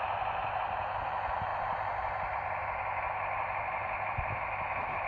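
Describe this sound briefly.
Märklin H0 model SVT 04 diesel railcar running along the track: a steady whirring noise from the wheels and motor, easing off slightly as it moves on.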